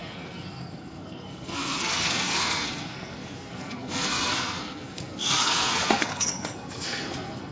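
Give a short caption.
Handling noises as a scooter's wiring harness and connectors are worked out of its frame.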